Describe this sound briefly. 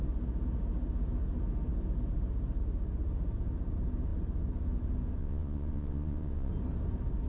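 Steady low rumble of road and engine noise from a car driving along a road.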